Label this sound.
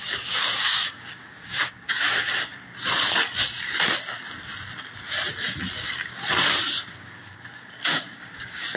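plastic bag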